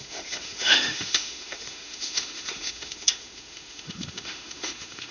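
Scattered light clicks and scraping as a car battery's negative terminal clamp, with its plastic cover and cable, is handled and brought back onto the battery post to reconnect it. The loudest clatter comes about a second in.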